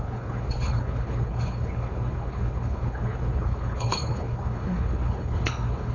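Chopsticks clinking against porcelain bowls and plates a few times as food is picked up and served, over a steady low hum.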